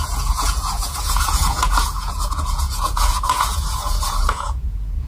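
Thinned model paint being stirred in a small plastic cup with a paintbrush, a steady scratchy scraping against the cup with small clicks, stopping sharply near the end.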